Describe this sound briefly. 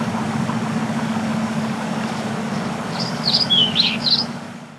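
Steady rush of flowing river water, with some low rumble underneath.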